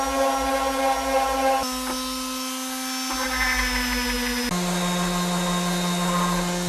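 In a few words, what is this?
orbital sander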